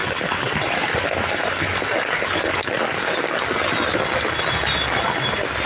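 Heavy rain pouring down onto a wet street, a steady hiss of falling water with countless small patters of drops.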